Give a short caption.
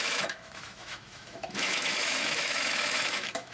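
AtlasUSA AT2150M zigzag cylinder-bed walking-foot industrial sewing machine, driven by a brushless servo motor, stitching a single ply of webbing. It runs in three spurts.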